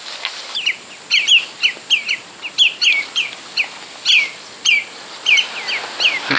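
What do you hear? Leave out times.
Wild birds calling over a marsh.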